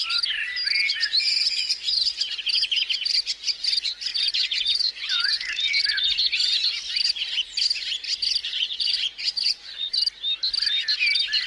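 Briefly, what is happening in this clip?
A dense, continuous chorus of insects trilling, with many short bird chirps scattered over it.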